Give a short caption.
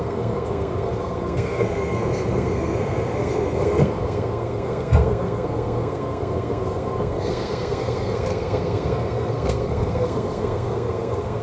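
Steady running noise inside a JR East 185 series train carriage as it starts to pull out of the station.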